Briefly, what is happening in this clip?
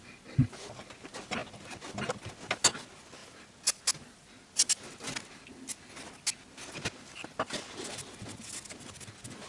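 Socket wrench working a tight bolt loose on an anti-roll bar bushing clamp: scattered, irregular small clicks and metal taps, with nothing steady underneath.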